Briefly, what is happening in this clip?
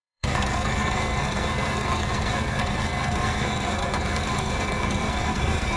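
A boat engine running steadily, heard from aboard the moving boat, over the rush of water along the hull.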